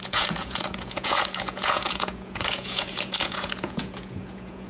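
Foil wrapper of an Upper Deck hockey card pack being torn open and crinkled by hand: dense crackling for about two seconds, then scattered crinkles that die away.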